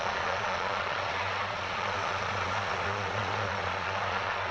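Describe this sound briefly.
The four turboprop engines of a USAF MC-130J Hercules run steadily at taxi power, a low even propeller drone with a rushing hiss over it. The engines are Rolls-Royce AE 2100s driving six-blade propellers.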